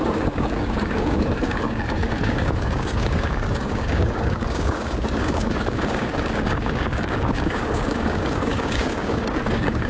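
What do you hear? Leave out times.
Electric enduro mountain bike being ridden over rough trail: a steady rush of wind and tyre noise on the helmet or bike-mounted microphone, with constant small rattles and knocks from the bike.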